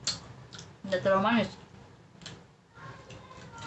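A woman's short wordless 'mmm' with a rising-then-falling pitch about a second in, with a few sharp clicks around it.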